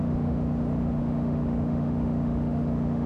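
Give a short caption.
Triumph Scrambler 1200 XC's 1200 cc parallel-twin engine running at a steady cruise, an even drone that holds one pitch with no revving or gear changes.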